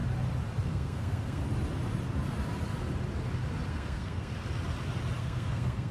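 Steady low rumble with an even hiss of outdoor background noise, with no distinct events.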